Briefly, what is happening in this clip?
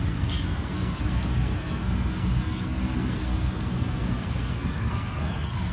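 Steady low rumble of road traffic.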